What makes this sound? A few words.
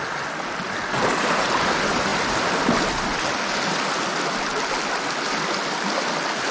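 river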